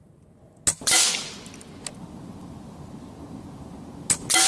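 Hatsan Factor RC regulated PCP air rifle firing twice, about three and a half seconds apart. Each shot is a sharp click followed at once by a louder crack that trails off.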